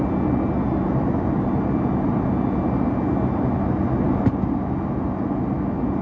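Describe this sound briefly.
Steady cabin noise inside a Boeing 737-8 MAX: the drone of its CFM LEAP-1B engines and airflow, with a steady low hum.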